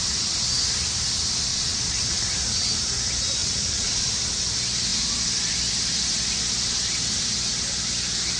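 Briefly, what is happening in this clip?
Steady, unbroken high-pitched drone of an outdoor insect chorus in summer trees, with a low outdoor rumble underneath.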